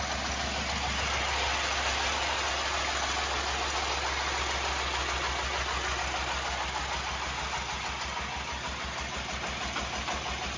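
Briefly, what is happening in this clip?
Single-cylinder 24 hp diesel engine of a công nông three-wheeled farm truck running steadily at idle with an even, rapid thudding beat.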